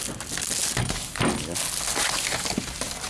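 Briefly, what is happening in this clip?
Plastic wrapping crinkling and tearing as a sealed box of 2016 Donruss Baseball trading cards is opened, with the cardboard box and lid rustling and a few light knocks against the desk.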